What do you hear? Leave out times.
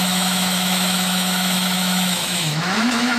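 Rally car engine running hard on a special stage, its revs climbing and dropping again and again through gear changes, with stretches held at a steady pitch.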